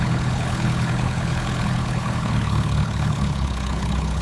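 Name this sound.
forklift engine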